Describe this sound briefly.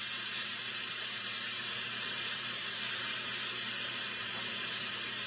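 Electric pressure cooker's steam release valve hissing steadily during a quick release, venting the built-up pressure.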